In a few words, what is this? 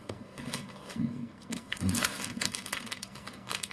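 snack wrapper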